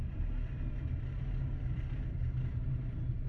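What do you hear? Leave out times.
Tank engine running steadily with the vehicle standing still, a loud low rumble close to the turret.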